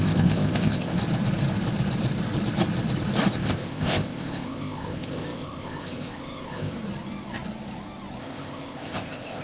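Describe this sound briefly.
DIY CTC i3 Pro B Prusa-clone 3D printer printing, its stepper motors buzzing and whining in shifting pitches as the print head traces curved outlines, over a steady low hum.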